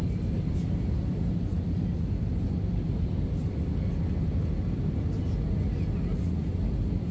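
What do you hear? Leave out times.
Steady, loud low rumble of an easyJet Airbus A320-family airliner's engines and airflow, heard inside the passenger cabin in flight.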